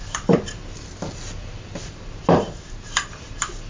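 Wooden rolling pin rolling out soft dough on a countertop: a faint rolling rub with a few short knocks, the loudest about two and a half seconds in.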